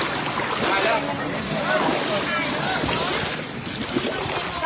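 Shallow lake water sloshing around wading elephants, with wind on the microphone as a steady rushing haze, and a few short bits of talk.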